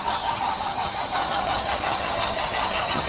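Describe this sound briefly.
Sound decoder of a TT-scale model steam locomotive playing steady rhythmic steam chuffing through its small speaker.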